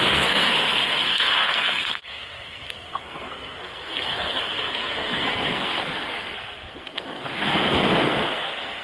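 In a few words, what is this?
waves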